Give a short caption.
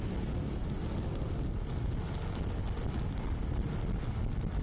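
Steady loud rumble of motorbike and traffic noise heard while riding in heavy traffic, mostly deep road and wind noise.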